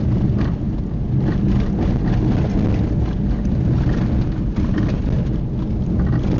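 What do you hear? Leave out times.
Motor vehicle driving along a rough forest road, heard from inside the cab: a steady low engine and road drone with scattered knocks and rattles as the wheels hit bumps.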